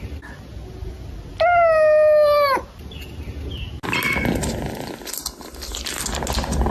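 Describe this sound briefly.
Kitten meowing.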